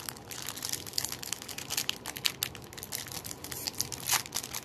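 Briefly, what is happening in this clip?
Foil wrapper of a 1996 Signature Rookies Premier trading-card pack crinkling as fingers work it open at the seam, a steady run of small irregular crackles.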